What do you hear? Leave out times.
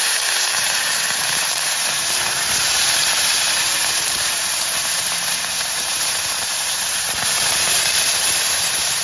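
Food frying in a hot pan.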